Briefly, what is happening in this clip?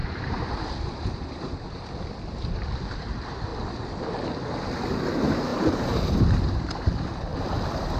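Waves washing against the rocks of a stone jetty, with wind buffeting the microphone.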